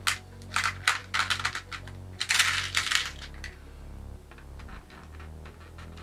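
Small stainless steel screws and nuts clattering in a plastic organizer compartment as a hand rummages through them: a quick run of metallic clicks with a dense rattle about two seconds in, then only a few fainter clicks.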